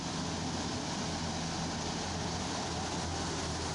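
A tractor-driven wheat thresher running steadily while wheat is fed in. The Massey Ferguson 375's engine drones beneath the even noise of the threshing drum and fan.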